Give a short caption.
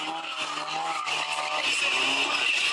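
Mazda MX-5 drifting, its rear tyres squealing steadily while the engine revs up and down.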